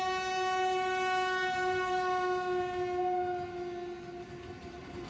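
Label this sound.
train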